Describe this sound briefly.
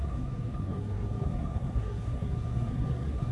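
Steady cabin noise of an Embraer 190 on approach, flaps extended: the low rumble of its GE CF34-10E turbofans and airflow, with two steady whining tones.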